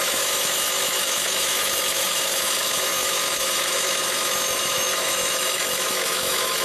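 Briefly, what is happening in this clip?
Cordless impact driver hammering on a rusted lawnmower blade bolt: a short blip.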